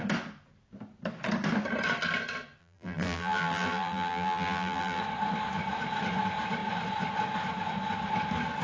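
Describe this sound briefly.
Toy washing machine running: a steady electric whirr with a constant hum.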